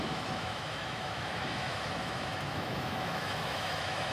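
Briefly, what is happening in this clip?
Gleaner S77 corn combine harvesting and unloading on the go into a grain cart pulled by a Challenger tractor running alongside: steady engine and threshing noise with a steady whine. It grows louder as the machines come closer.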